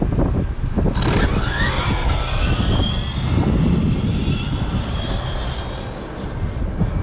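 Losi 1968 Ford F100 RC drag truck's electric motor whining up steeply in pitch as it launches about a second in and accelerates flat out, the high whine then holding and fading as the truck runs away. Wind rumbles on the microphone throughout.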